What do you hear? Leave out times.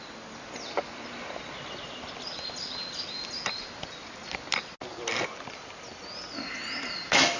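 Arrows shot from a Korean traditional bow.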